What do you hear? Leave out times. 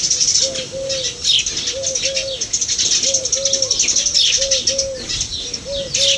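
Background birdsong: many small birds chirping busily.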